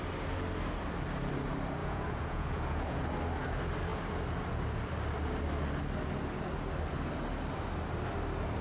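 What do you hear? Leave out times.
A motorcycle engine idling steadily, with street traffic around it.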